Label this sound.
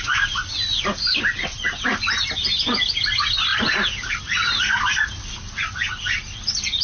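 chicks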